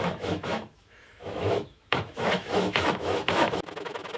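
Small brass-backed hand saw cutting through the end of a bound rosewood fretboard in repeated back-and-forth strokes, with two brief pauses, about one and two seconds in. Near the end the strokes turn quicker and lighter.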